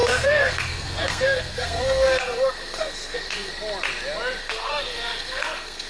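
Indistinct voices of several people talking over a low, steady vehicle engine hum that cuts off about one and a half seconds in; a few sharp clicks.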